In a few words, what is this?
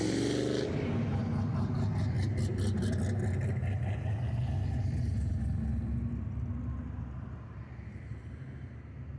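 car engines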